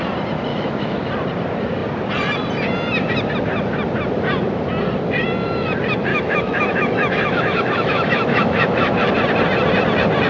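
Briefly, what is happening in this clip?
Steady surf of Pacific Ocean waves with birds calling over it.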